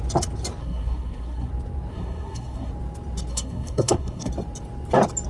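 Wire hangers clinking and tapping against a small stainless steel pot as it is handled, with a louder metallic knock a little after four and a half seconds in.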